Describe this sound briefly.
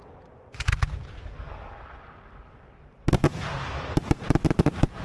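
Fireworks going off.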